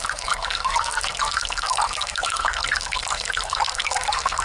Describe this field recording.
The Loire river is a well known place, considering that there's a lot of touristical places : old castles, the beautiful weather and the overall beauty of its natural sites. This makes a good presage for a soundscape. However this recording was difficult to achieve. Indeed, on the Tours city outskirts, Loire river is extremely quiet, it's a lake without waves. In addition, important roads border the banks. Because of the cars, to record near an island is almost mandatory. Luckily, I was able to find the perfect place in Saint-Genouph village : beautiful, calm and representative of the river. La Loire est un fleuve très connu du grand public, étant donné les symboles qu'il véhicule : la présence des châteaux, le beau temps, la beauté générale de ses sites naturels. Cela fait de jolis atouts en vue de la constitution d'un paysage sonore. Pourtant cet enregistrement s'est avéré difficile à réaliser. En effet aux abords de Tours, la Loire est extrêmement calme.